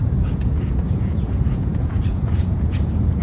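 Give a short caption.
Insects trilling steadily at a high pitch from the roadside shrubbery, over a constant low rumble, with scattered light ticks of footsteps on the pavement.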